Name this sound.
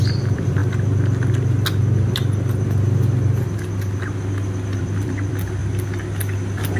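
motor hum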